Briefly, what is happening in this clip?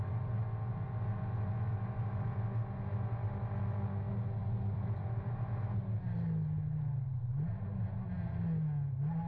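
Toyota race car's engine heard from inside the cockpit, running at high revs under racing load.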